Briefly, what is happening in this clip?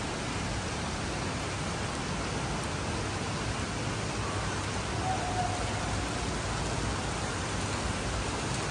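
Heavy rain pouring onto a paved city street, an even, unbroken hiss of downpour and splashing.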